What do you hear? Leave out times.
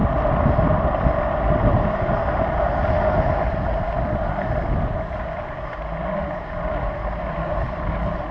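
Steady wind rush and tyre rumble on a bike-mounted action camera's microphone as a mountain bike rolls along a paved road.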